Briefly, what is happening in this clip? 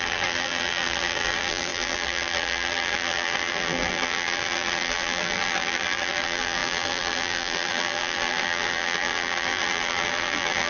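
Small refillable butane pen torch burning with a steady hiss, its flame heating a copper solder-ring elbow so the solder flows around the joint.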